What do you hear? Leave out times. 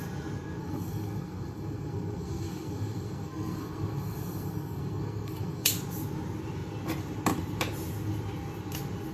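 A steady low hum with a few faint, short scratches of a brush marker coloring on a paper page.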